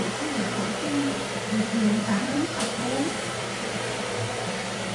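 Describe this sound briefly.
Hand-held hair dryer running steadily as it blows on a person's long hair: an even rush of air over a low motor hum.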